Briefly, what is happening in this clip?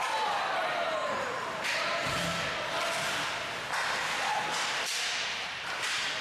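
Ice hockey play: skate blades scraping and cutting the ice, with repeated sharp clacks and thuds of sticks and puck.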